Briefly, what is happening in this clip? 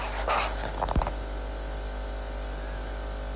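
Steady electrical mains hum.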